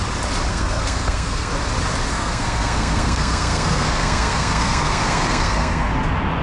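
Street traffic on a wet road: a car's tyres hiss as it passes, over a steady low rumble, and the hiss fades away about five and a half seconds in.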